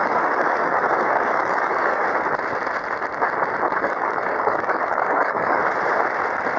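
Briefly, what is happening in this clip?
Steady rushing noise of an open boat under way on a river: wind over the microphone and water along the hull.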